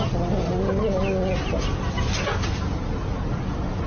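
A chicken clucking, with wavering, drawn-out calls in the first second and a half.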